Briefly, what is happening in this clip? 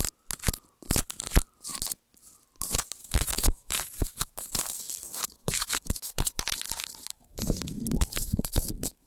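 Teeth nibbling and biting on a small plastic pick held at the lips, very close to the microphone: dense, irregular crunchy clicks and crackles with a few short pauses.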